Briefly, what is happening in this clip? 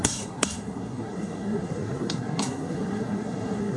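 Hand hammer striking a steel drift into hot mild steel on an anvil to punch a square hole.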